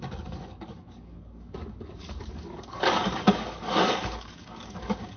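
Packaged groceries being handled and moved on a pantry shelf: packaging rustling with light knocks, loudest in two bursts about three and four seconds in.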